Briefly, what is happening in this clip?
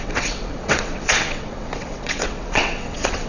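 A tarot deck being shuffled by hand.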